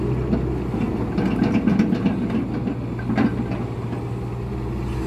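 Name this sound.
excavator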